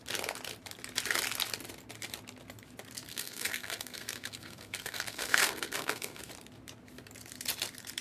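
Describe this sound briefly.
Irregular crinkling and rustling of handled wrapping, coming and going in short spells with brief pauses.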